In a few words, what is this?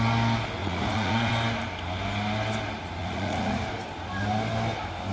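electric train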